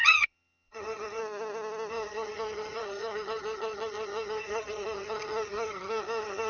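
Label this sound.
honeybee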